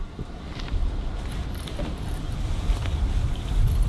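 Wind buffeting the microphone, a steady low rumble, with a few faint clicks over it.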